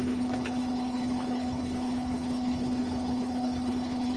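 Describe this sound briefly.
Steady electrical mains hum in the recording, one low constant tone with fainter higher tones, with a few faint ticks.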